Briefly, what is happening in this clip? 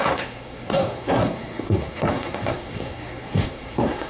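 Hands smoothing and patting a cotton t-shirt flat on a wooden table: a string of short rubs, pats and light knocks.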